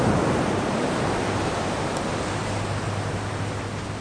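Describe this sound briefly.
Ocean surf breaking and washing up a sandy beach.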